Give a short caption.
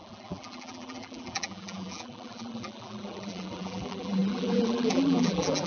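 A man humming to himself without words while fixing a number plate to the back of a truck, with small clicks from the screws and tool.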